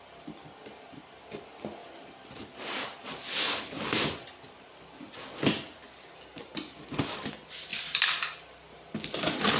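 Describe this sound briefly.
Snap-off utility knife slitting the packing tape on a cardboard box in several scratchy strokes, with small knocks and clicks as the box is handled.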